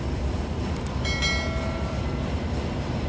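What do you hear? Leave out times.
Loud, steady rumble of running ship engine-room machinery.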